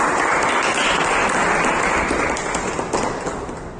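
A group of people applauding, with separate hand claps audible, fading away toward the end.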